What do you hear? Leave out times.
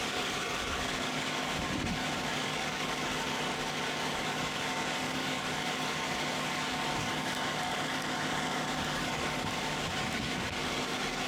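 2010 Toyota Camry's 3.5 V6 idling with the hood closed, the engine itself barely audible under a steady hiss.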